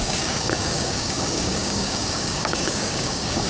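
Steady high-pitched chorus of insects, with three short sharp clicks: one right at the start, one just under half a second in, and the loudest near two and a half seconds in.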